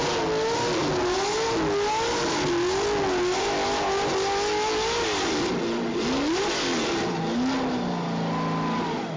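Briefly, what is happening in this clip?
Ford Cleveland V8 held at high revs in a burnout, rear tyres spinning in thick smoke.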